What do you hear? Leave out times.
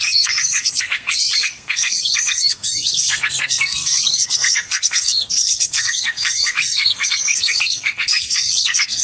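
Bird-lure (pikat) track for small birds: a dense chorus of many small birds twittering and chirping rapidly and loudly, without a pause.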